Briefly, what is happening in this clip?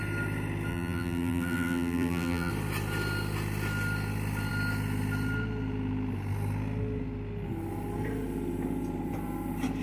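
Diesel engine of a John Deere 35G compact excavator running steadily.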